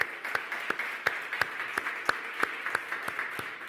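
Audience applause in a hall, with one person's sharp claps close to the microphone standing out at about three a second over the general clapping.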